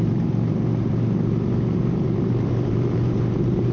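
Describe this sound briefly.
Cruiser motorcycle engine running steadily at highway cruising speed, a constant low drone with wind and road noise over it.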